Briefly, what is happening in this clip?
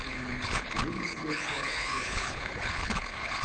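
Onboard sound of a radio-controlled off-road buggy racing, heard close up from the car itself. Its motor's whine slides up and down with the throttle over drivetrain and rushing noise, and several sharp knocks come from bumps and landings.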